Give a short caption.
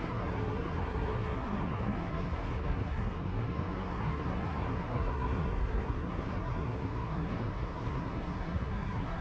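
Steady street traffic and road noise, a continuous rumble with faint whines that shift slightly in pitch now and then.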